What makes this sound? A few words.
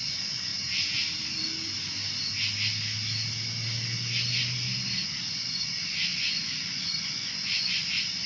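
cricket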